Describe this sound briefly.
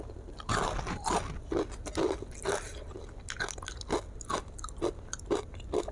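Biting and chewing crispy battered fried chicken: many irregular crunches of the crust between chewing sounds.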